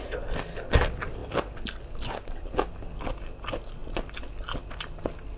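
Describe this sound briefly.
A person chewing a mouthful of tam sua (spicy papaya salad) with fresh vegetables, close to the microphone.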